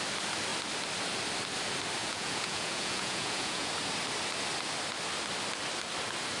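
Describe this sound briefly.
Steady, even hiss of water, with scattered faint ticks.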